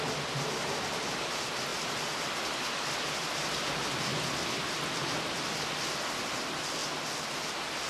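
Torrential downpour: heavy rain pouring steadily onto the street, lawn and parked cars.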